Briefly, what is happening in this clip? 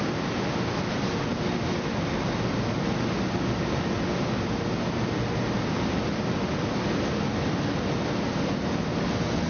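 Machinery inside the deck house of the Silver Spade, a Bucyrus-Erie 1950-B electric stripping shovel, running with a loud, steady din and a low hum while the deck swings.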